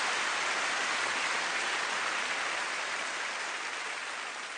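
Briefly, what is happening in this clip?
Audience applause, holding steady.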